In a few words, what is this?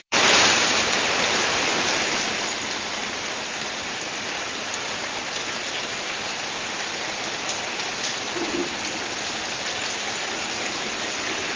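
rain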